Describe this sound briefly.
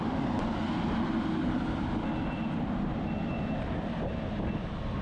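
Diesel engine of earthmoving equipment running steadily while digging and loading dirt.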